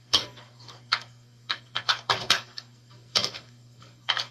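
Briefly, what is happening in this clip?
A metal cable plug being handled and knocked against a small audio mixer's input sockets.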